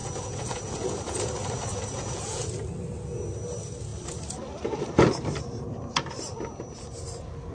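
Electric drive of a 1/10-scale rock crawler whining with a steady high thin tone, with scattered knocks and scrapes and a sharp knock about five seconds in and another about a second later.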